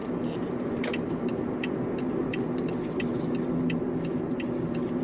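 Inside a moving car: steady engine and tyre hum from driving on a paved road, with light ticks about three times a second and one sharper click about half a second in.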